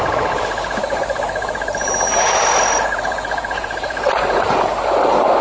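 African elephant splashing as it wades and bathes in a river, with bursts of water noise about two and a half seconds in and again near the end. Behind it an insect trills in a fast, even pulse that stops about four and a half seconds in, and there is one sharp click just before.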